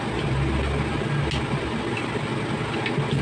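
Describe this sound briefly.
A handful of sharp clicks and taps, irregularly spaced over a faint steady hum, as a thin screwdriver works at the angle grinder's gear-head housing around its seized bearing.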